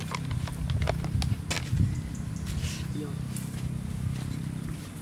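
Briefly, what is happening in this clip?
Long-handled hoe chopping into grassy soil.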